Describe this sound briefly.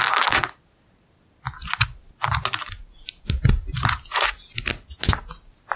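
Hard plastic LEGO parts clicking and knocking as they are handled and fitted together.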